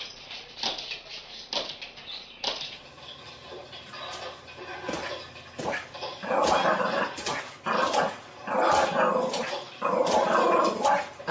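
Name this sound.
dog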